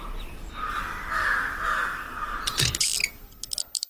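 A crow cawing, a rough call that sets in about a second in and lasts over a second. A few sharp clicks follow near the end.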